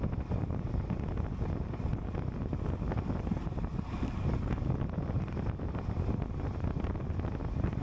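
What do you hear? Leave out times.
Steady wind noise buffeting the microphone while riding a road bike at time-trial speed: an unbroken low rumble of rushing air.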